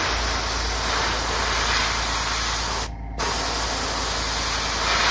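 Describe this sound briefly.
Airbrush spraying paint.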